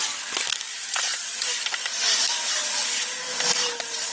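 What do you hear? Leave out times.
Small metal bolts, nuts and washers clicking and tapping as they are handled and set down on a wooden workbench, in irregular taps.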